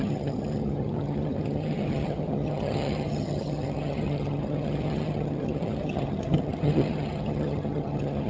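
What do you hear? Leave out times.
Small outboard motor running steadily at trolling speed, with wind and water noise over it. Two dull knocks.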